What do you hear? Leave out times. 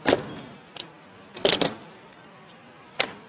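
Light knocks and clicks of hand tools and a sponge being picked up, set down and handled on a clay-covered worktable: about eight short, separate knocks at an irregular pace.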